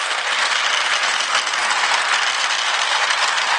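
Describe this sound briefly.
Lionel O gauge model freight train rolling along FasTrack-style track laid on a hardwood floor: a steady clatter and rumble of the metal wheels on the rails.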